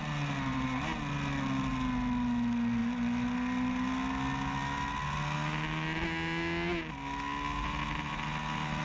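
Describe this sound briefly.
Vintage 500cc-class racing motorcycle engine heard onboard at speed on a circuit. Its pitch falls off the throttle and climbs again on it, with about six sharp, brief jumps in revs at the gear changes.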